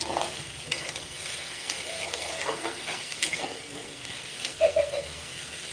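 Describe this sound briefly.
Potatoes, peas, sem beans and chillies sizzling in oil in a metal kadai while a flat metal spatula stirs them, scraping and clinking against the pan several times over a steady frying hiss.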